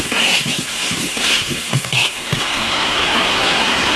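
Metal ladle scraping and knocking against an iron wok as stir-fried shredded pork is scooped out, several sharp clinks over the first two and a half seconds. After that only a steady, even hiss of rain remains.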